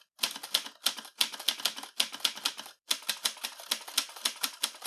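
Typewriter keys clacking in a rapid, uneven run of keystrokes, with two short breaks, one near the start and one about halfway.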